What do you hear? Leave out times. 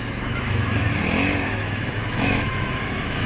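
2019 Suzuki King Quad 750 ATV's single-cylinder engine running under way on a dirt trail. The engine note rises and falls with the throttle.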